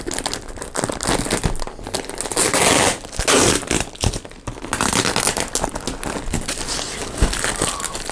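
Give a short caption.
Thin plastic shipping bag crinkling and packing tape being peeled and torn as a parcel is opened by hand, in irregular bursts of rustling.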